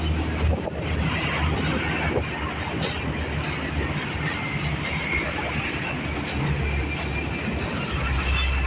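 Heavy truck in motion, heard from its load bed: a steady low engine drone with road rumble and the noise of the chained load, rising and easing a little as it drives.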